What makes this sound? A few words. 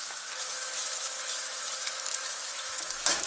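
frying egg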